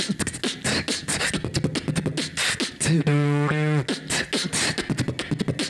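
Solo beatboxing amplified through a handheld microphone: rapid kick, snare and hi-hat sounds made with the mouth, broken about three seconds in by a held low note of nearly a second before the beat resumes.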